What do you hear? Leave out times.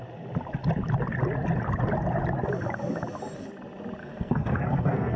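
Scuba diver breathing through a regulator underwater.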